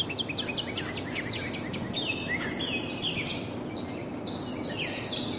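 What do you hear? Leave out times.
Outdoor ambience of small birds chirping and an insect trilling steadily on one high pitch, over a steady low background noise.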